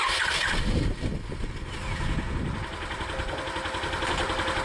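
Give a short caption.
Polaris Ranger XP 1000 UTV's twin-cylinder engine started.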